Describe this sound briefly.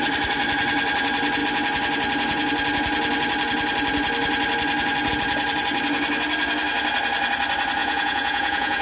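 Electric-motor-driven soybean dehulling machine running at speed with a steady whine.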